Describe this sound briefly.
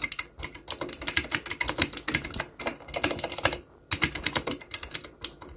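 Typing on a Drop + OLKB Planck V6 ortholinear mechanical keyboard fitted with clicky Gateron Blue switches.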